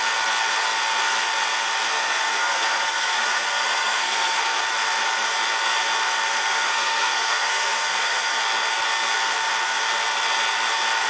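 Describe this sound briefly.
Electric motor of golf-club ferrule grinding machinery running steadily: a continuous, unchanging whine with a strong steady tone over a hiss.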